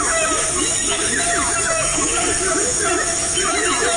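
Amazon rainforest dawn chorus: a steady high-pitched drone of cicadas and other insects under many overlapping animal calls, low hooting calls repeating several times a second and higher, falling calls.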